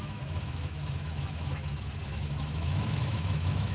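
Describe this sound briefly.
A drag car's engine idling loudly with a lumpy, steady low note.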